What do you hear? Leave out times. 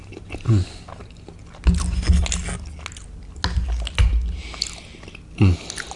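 Close-miked chewing and biting of gumbo and crumbly cornbread fritters, with wet mouth noises, a few short low sounds sliding down in pitch, and a few low thumps.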